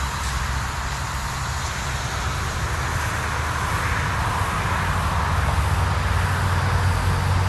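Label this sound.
traffic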